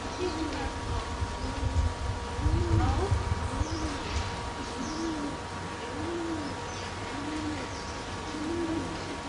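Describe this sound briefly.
A dove cooing.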